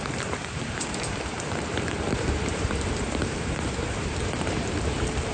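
Steady rain falling, with scattered sharper drops landing close by.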